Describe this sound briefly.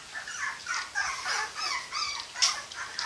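Young puppies whimpering and squeaking, several crying at once in many short, high-pitched cries that overlap and keep up throughout.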